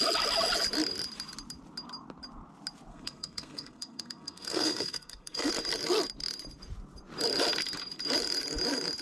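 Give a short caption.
Spinning reel being worked against a heavy hooked sturgeon: a fine, fast metallic ticking from the reel throughout, with several spurts of louder winding noise as line is cranked in.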